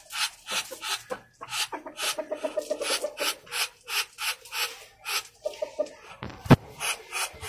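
Poultry clucking in short runs of quick notes over repeated irregular scraping and rubbing, with one sharp knock, the loudest sound, near the end.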